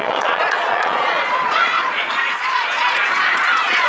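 Several voices calling and shouting over one another across a soccer pitch, players and spectators during play, with no words that can be made out.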